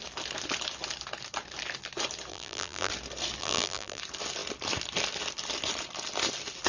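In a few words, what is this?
packaging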